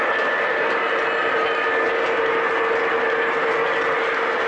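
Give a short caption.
O gauge model trains running on three-rail track: a steady whine of motors and gears over the rattle of wheels on the rails.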